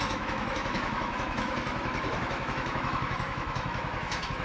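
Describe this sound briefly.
Small go-kart engine on a Yerf Dog 3203 idling steadily.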